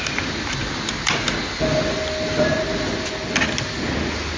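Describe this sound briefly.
White plastic cutter blades being set onto the stainless steel cutter plate of an encrusting machine: a few sharp knocks and clicks.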